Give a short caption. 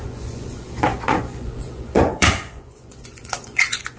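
Kitchen utensils clinking and knocking against bowls and dishes as food is prepared.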